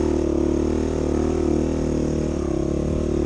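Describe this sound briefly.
Dirt bike engine, heard close up from the bike itself as it is ridden uphill.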